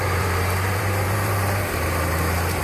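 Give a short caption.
Komatsu D53P bulldozer's diesel engine running steadily with a low, loud drone.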